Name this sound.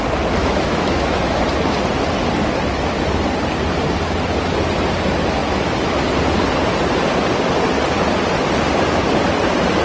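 creek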